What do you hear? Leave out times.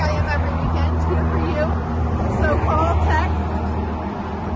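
Road traffic from a busy street alongside, a steady low rumble with passing-vehicle noise, and faint, indistinct voices now and then.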